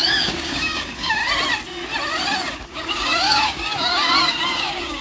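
Whine of a Huffy Torex battery-powered ride-on ATV's electric motor and gearbox, rising and falling in pitch over and over as it speeds up and slows down, and stopping at the end.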